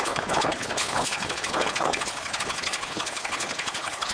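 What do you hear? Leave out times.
Vintage single-cylinder, hopper-cooled stationary engine running, with a steady rapid clatter and louder spells now and then.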